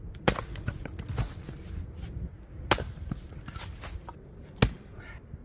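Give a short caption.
Gränsfors Bruks small splitting axe chopping wood.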